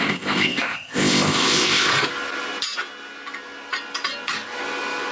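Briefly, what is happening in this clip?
Steel workpieces being handled and fitted together by hand: a few sharp clinks, a short pause.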